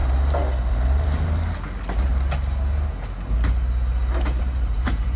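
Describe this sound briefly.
Heavy diesel engine of a log loader running and revving in steps as it works its hydraulics.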